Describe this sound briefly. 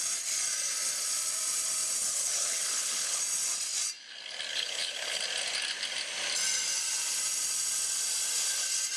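Handheld angle grinder cutting through a flagstone, a loud high-pitched whine as the blade grinds into the stone.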